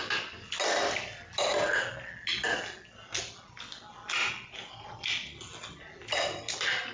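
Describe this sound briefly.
Eating sounds.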